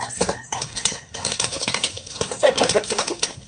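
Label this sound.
poultry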